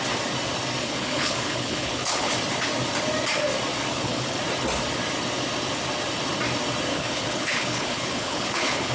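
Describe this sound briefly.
Top-loading washing machine filling: water running into the tub with a steady hiss.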